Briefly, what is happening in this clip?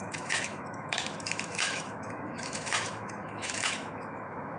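Plastic squeeze-handle vegetable cutter snapping shut on okra pods.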